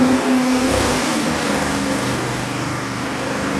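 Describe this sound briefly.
Engine on an engine dynamometer making a full-load power pull on 110-octane leaded race fuel. It runs steadily and loudly, its speed climbing slowly through the pull.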